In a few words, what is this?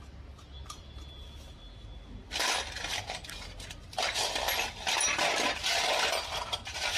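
metal tools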